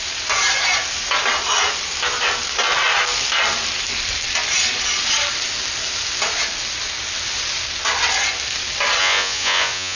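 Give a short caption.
Sliced onions and peppers sizzling on a Blackstone steel griddle while a metal spatula scrapes and turns them across the flat top, in many short, irregular strokes over a steady hiss.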